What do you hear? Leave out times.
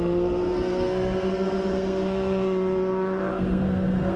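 Yamaha MT-09 SP's inline three-cylinder engine through an Akrapovic carbon racing exhaust, under way and pulling through the gears. The revs rise and fall repeatedly.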